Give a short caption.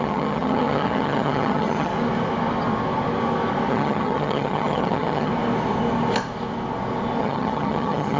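Golf broadcast audio heard through a TV's speaker.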